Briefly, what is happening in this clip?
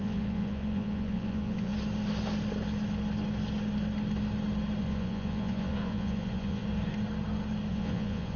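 Rear-loading garbage truck's packer running through a compaction cycle.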